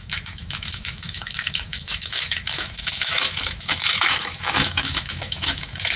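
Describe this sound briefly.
Foil Pokémon booster pack wrapper being torn open and crinkled in the hands.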